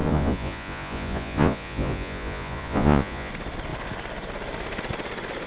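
A Russian twin-turbine Mi-8 helicopter flying in low to land, its rotor and engines running steadily. Loud gusts of wind hit the microphone three times in the first half.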